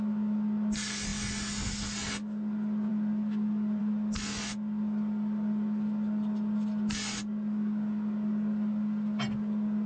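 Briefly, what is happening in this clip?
Wire-feed welder striking short welds.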